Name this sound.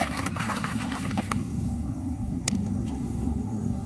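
water splashing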